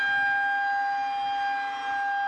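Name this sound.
warning siren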